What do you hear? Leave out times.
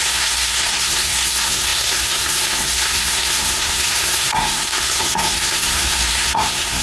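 A few sharp strokes of a chef's knife chopping garlic on a wooden cutting board.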